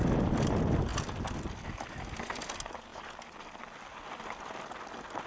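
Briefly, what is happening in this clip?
Downhill mountain bike riding fast over a loose gravel and dirt trail.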